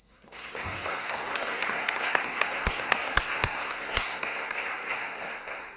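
Audience applauding, starting about half a second in and tapering off near the end, with a few louder, sharper claps close by partway through.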